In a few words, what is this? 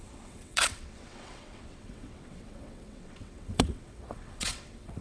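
camera shutter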